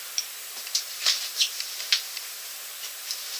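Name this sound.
clicks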